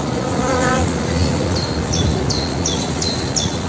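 A flying insect buzzing briefly with a wavering pitch near the start, then a small bird calling in a quick series of short, high chirps, over a steady low background noise.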